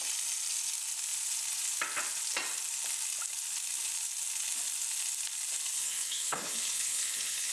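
Sliced bell peppers and red onion sizzling steadily in hot vegetable oil in a frying pan, freshly added to sauté. A few light clicks and knocks come through the sizzle.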